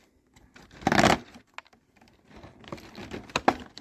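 Cardboard advent-calendar door torn open in one short rip about a second in, then scratching and crinkling as a foil trading-card booster pack is slid out of its slot.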